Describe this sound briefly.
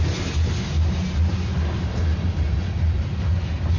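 Freight train passing, its wheels rumbling steadily on the rails.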